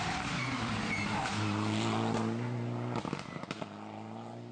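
Mitsubishi Lancer Evolution X rally car's turbocharged four-cylinder engine running loud as the car passes close by on a tarmac stage, then holding a steady note as it pulls away through the bend. Several sharp cracks from the exhaust come about three to four seconds in.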